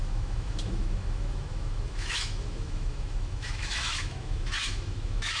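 Steel trowel scraping and scooping wet cement in a plastic bucket: four short gritty scrapes about a second apart in the second half.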